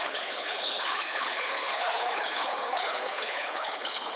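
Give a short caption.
Basketball game sounds in a large indoor stadium: a basketball bouncing on the wooden court amid steady chatter from players and spectators, all echoing in the hall.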